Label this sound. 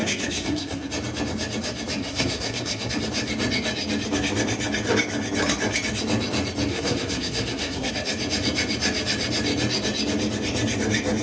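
file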